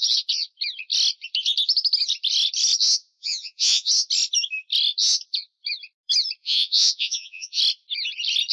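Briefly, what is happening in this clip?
White-rumped shama singing loudly.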